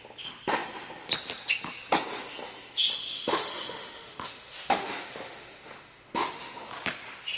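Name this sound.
tennis ball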